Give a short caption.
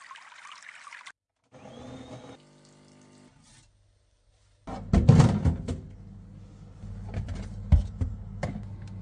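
Plastic spray bottles and containers knocking and clattering as they are handled, over a steady low hum.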